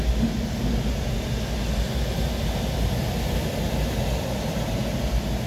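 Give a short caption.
Freight train rolling past, a steady rumble of wheels on rails with a hiss above it.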